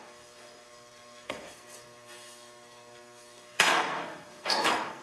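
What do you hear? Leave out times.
Steady electrical mains hum with a couple of faint clicks.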